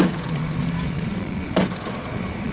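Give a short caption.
Axe chopping wood.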